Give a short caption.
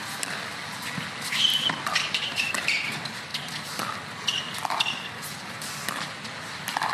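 Repeated sharp pocks of pickleball paddles striking the hollow plastic ball through a long rally, with voices in the background.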